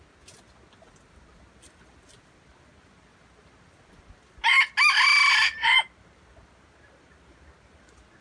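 A red junglefowl rooster crows once, about four and a half seconds in: a short crow of about a second and a half, broken into three parts.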